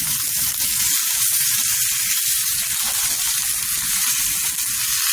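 Flour-coated whiting fillets sizzling steadily in olive oil in a nonstick frying pan, with faint crackles.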